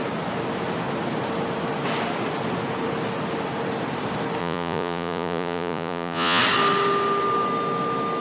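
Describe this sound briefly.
São Paulo Metro Line 1 L-fleet train standing at the platform, its equipment giving a steady hum with a constant tone.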